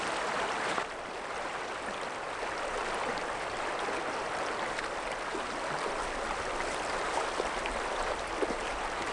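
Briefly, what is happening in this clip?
Shallow river running over rocky riffles: a steady, even rush of flowing water.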